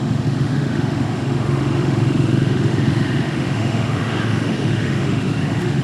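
Steady low outdoor rumble with a faint low hum running under it.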